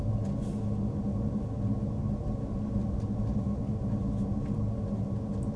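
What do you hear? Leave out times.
Steady low hum with several fixed tones, with faint scratches of a pen writing on paper now and then.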